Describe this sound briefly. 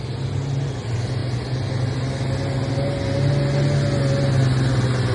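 Diesel engine of a modified farm pulling tractor running at high RPM under full load as it drags a weight-transfer sled. It is a steady drone that grows slowly louder.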